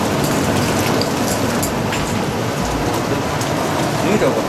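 Jet foot bath's underwater jets churning the water, a steady rushing and bubbling.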